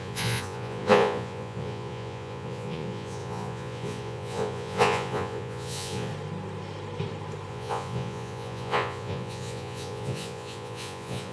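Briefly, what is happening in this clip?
A few separate knocks and clatters of objects being handled.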